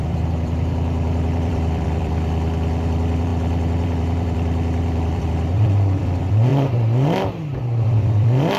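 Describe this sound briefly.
BMW car engine idling steadily just after starting.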